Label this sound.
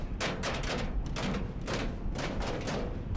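bangs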